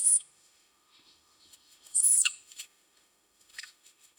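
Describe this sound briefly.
Baby monkey giving two loud, high squeaky calls.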